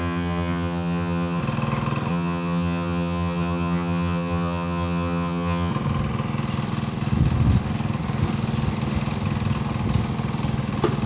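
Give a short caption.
An engine running steadily at an even speed.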